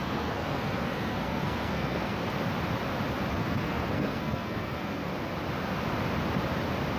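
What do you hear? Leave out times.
Loud, steady rush of river floodwater pouring over walls and railings in a torrent.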